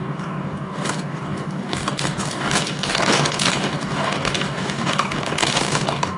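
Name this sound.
snack bag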